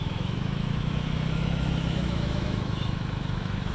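Bus engine idling steadily, a low even drone with a fast regular pulse.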